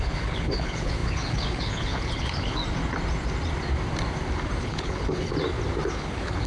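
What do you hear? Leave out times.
Outdoor waterside ambience: small birds chirping over a steady low rumble, with a few faint knocks.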